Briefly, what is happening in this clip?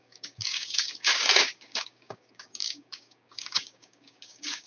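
Panini Prizm retail foil card packs being torn open one after another.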